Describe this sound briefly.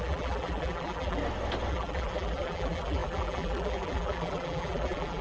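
Narrowboat's diesel engine running steadily, a continuous low drone.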